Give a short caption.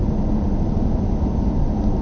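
Car driving at a steady speed, heard from inside the cabin: an even, low drone of tyre and engine noise that does not change.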